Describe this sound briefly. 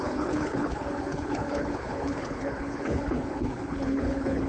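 Seaton Tramway narrow-gauge electric tram running along the track, heard from on board: a steady hum from the running gear, with scattered sharp clicks of the wheels over the rails.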